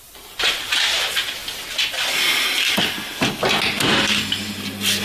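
A few sharp knocks and clicks, the loudest about four seconds in, after which a steady low hum sets in.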